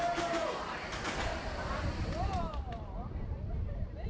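Roller coaster train rolling out of the station and picking up speed: a low rumble of the train on the track builds from about halfway, with wind on the microphone. Riders' whoops and cheers rise and fall over it, and a few sharp clicks come in the first second or so.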